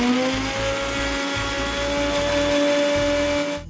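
Loud electric mixer grinder (mixie) blending muskmelon pulp with ice cubes in its jar. Its motor whine rises slightly as it comes up to speed, holds steady, then cuts off near the end.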